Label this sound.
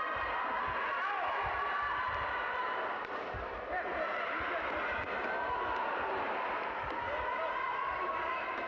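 crowd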